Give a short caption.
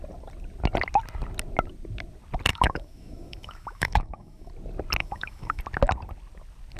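Underwater sound through a camera housing: water gurgling and sloshing with frequent irregular clicks and knocks over a low rumble.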